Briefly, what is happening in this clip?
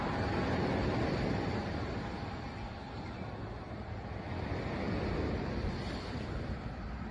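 Ocean surf washing on the shore.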